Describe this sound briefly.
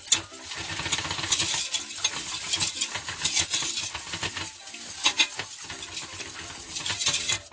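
A wire whisk and a wooden spoon stir cold water into a paste of fried tomato paste and toasted flour in a stainless steel pot. The liquid swishes, with scraping and sharp clinks against the pot's sides.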